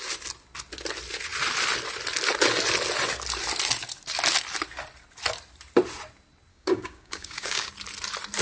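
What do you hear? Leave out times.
Tissue paper and a clear plastic bag crinkling and rustling as they are handled and pulled away from a boxed planner.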